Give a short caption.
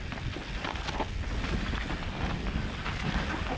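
Wind buffeting the camera microphone over the rumble and rattle of a mountain bike riding down a dirt singletrack, with scattered sharp knocks as the bike hits bumps.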